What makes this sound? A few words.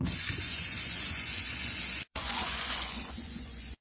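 kibble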